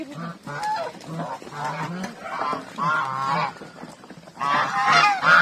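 Domestic geese honking repeatedly in a mixed poultry flock, a run of short nasal calls that grows louder near the end.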